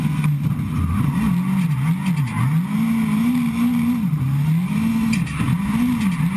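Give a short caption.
Engine of a 650-horsepower 2011 Ford Fiesta gymkhana car, heard from a hood-mounted camera.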